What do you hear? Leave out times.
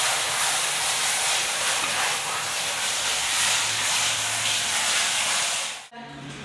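Handheld shower head spraying water onto a dog's soapy coat, rinsing out the shampoo.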